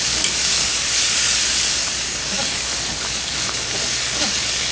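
Milk-and-flour pan gravy sizzling with a steady hiss in a skillet while being whisked, with a few faint taps of the whisk against the pan, one sharper tap about half a second in.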